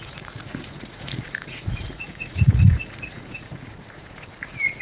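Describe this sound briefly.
Small songbirds chirping and singing in short repeated phrases.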